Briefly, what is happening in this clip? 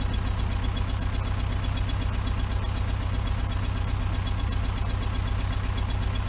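Jabiru 3300 six-cylinder air-cooled aircraft engine of a Conquest 180 idling steadily at low propeller speed, heard from outside the aircraft under the wing.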